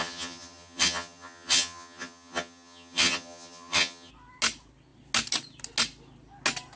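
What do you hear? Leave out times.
A hooked machete chopping into the green wood of a sapling's trunk.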